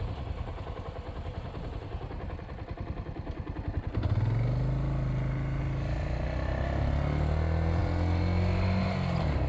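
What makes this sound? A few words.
motorcycle engine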